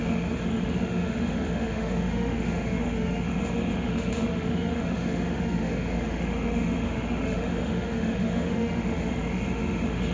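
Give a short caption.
Steady mechanical hum with a low droning tone that holds even throughout, with a few faint clicks over it.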